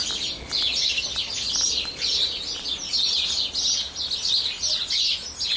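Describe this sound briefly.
A flock of small aviary birds, budgerigars among them, chirping and chattering continuously, many calls overlapping into a dense high-pitched chorus.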